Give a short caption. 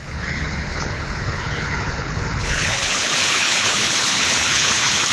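Low rumble of traffic on a rain-soaked road.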